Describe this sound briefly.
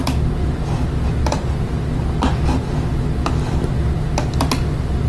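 Scattered sharp clicks of a computer mouse and keyboard, several in quick pairs, over a low steady hum.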